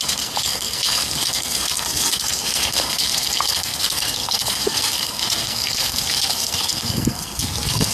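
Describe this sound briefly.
A small dog digging in a muddy puddle with its front paws, with quick wet splashing and spattering of mud and water.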